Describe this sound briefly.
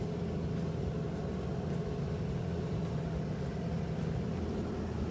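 Fishing boat's engine running steadily at an even pitch, with propeller wash churning the water.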